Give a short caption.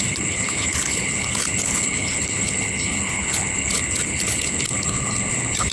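Plastic bag crinkling and a cardboard pizza box and sauce packets being handled, many short clicks and rustles, over steady high-pitched insect chirping.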